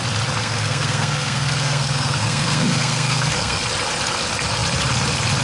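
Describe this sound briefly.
Chicken wings, pork slices and chopped garlic frying in oil in a frying pan: a steady hissing sizzle with scattered small crackles, over a low steady hum.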